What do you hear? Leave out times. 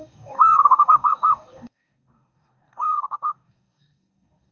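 Zebra dove (perkutut) cooing.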